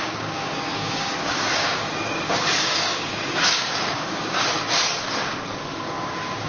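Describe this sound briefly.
Eagle eSmart 6 kW fiber laser cutting machine at work on sheet metal: a steady hiss and hum of cutting.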